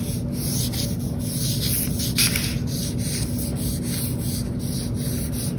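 Drawing on paper: a dark drawing stick scratching across the sheet in repeated short strokes, with a faint low steady hum underneath.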